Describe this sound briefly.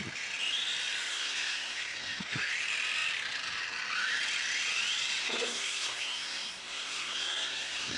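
Electric motor of a radio-controlled car whining as the throttle is worked.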